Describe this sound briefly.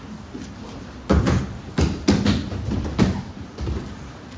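Repeated heavy thuds and slaps of bodies hitting the mats as aikido partners are thrown and take breakfalls.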